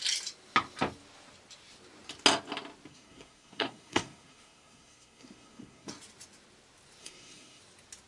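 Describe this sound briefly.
Scattered clicks, taps and light rattles of small plastic parts and a metal screwdriver as an inline cable switch is unscrewed and taken apart by hand, the screwdriver laid down on the bench.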